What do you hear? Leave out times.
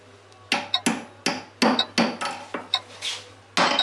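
A small hammer tapping metal, striking a strip against a round rod clamped in a bench vise to bend it to shape for a fly spring.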